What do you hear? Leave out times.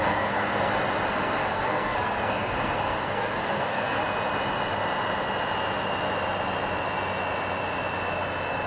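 Leili permanent-magnet DC treadmill motor.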